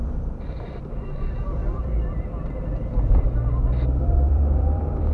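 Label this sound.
car interior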